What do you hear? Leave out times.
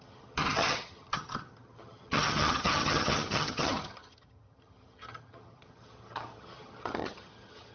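Metal tools clinking and knocking on a scooter's exposed belt drive and the workbench.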